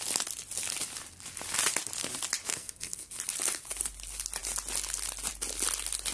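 Clear plastic packaging crinkling and rustling as it is handled and pulled open by hand, in dense, irregular crackles.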